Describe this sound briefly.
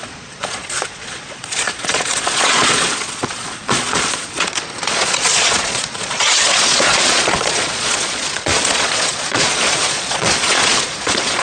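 Large fan-palm fronds rustling and crackling as they are pulled through and laid out by hand, in irregular bursts with occasional sharp snaps.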